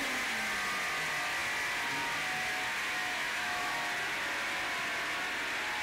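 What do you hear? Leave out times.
Honda B18C four-cylinder of a DC2 Integra Type R, breathing through a cold air intake, 4-1 manifold, decat and Tanabe Concept G exhaust, pulling at full throttle on a rolling-road dyno.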